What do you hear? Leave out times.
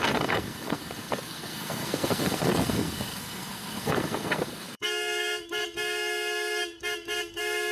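Road and wind noise from a moving vehicle.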